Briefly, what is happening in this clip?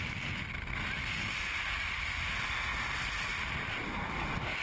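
Freefall wind rushing over the camera's microphone during a tandem skydive: a few sharp knocks and uneven gusts as the pair tumble clear of the plane.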